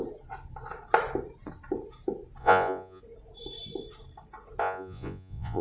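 Marker writing on a whiteboard: a run of faint, short strokes and taps, with a brief thin squeak about three and a half seconds in.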